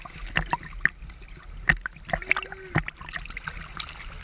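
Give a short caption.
Water sloshing and gurgling around a half-submerged action camera bobbing at the surface, with irregular sharp pops and knocks as the waterline washes over the housing.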